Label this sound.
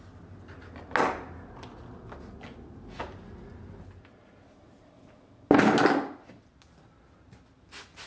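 spray bottle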